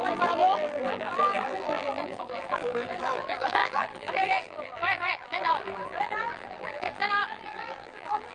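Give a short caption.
Overlapping chatter of a group of young people talking and calling out over one another, with no single clear voice.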